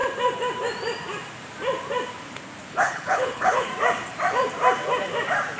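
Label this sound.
animal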